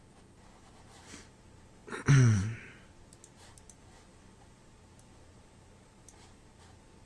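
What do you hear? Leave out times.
Computer mouse clicking.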